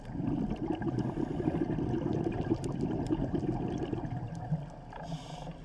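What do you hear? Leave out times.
Scuba diver breathing through a regulator underwater.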